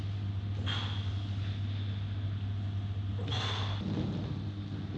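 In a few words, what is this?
exercise movements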